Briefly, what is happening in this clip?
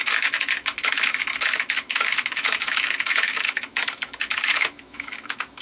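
Typing on a Xenics Titan Mark X mechanical keyboard with blue (clicky) switches: sharp, dense key clicks. A few single key presses come first.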